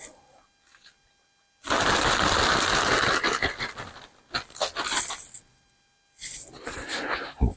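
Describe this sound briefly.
Plastic zip-top bags crinkling and rustling in several separate bursts as fish fillets are dredged in pancake mix.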